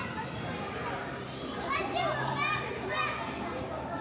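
Children's voices and shouts of play over a steady background din, with a few high-pitched calls from about halfway through.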